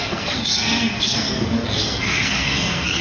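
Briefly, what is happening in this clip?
Birds chirping, a steady run of short, quick falling chirps, over a background hum of outdoor noise.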